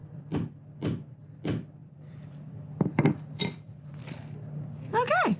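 Short-handled sledgehammer striking a snap-button setting tool on a metal block, setting a snap into a fabric curtain: four even blows a little over half a second apart, then a few lighter knocks a second or so later.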